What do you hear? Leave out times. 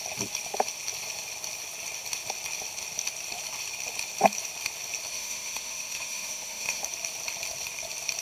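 Underwater ambience picked up by a camera in its housing.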